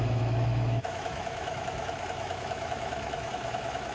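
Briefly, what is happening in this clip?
1954 Ford's engine idling steadily after a cold start.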